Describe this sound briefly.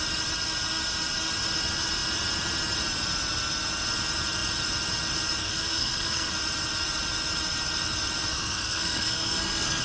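BetaFPV Pavo360 ducted quadcopter's motors and propellers whining steadily in flight, heard close up from the camera mounted on the drone.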